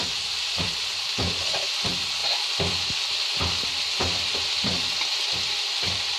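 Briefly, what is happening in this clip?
Rice grains sizzling as they fry in oil in a kadai.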